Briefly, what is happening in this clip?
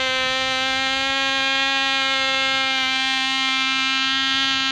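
A tiny .049 model airplane engine running flat out with a high, buzzy whine.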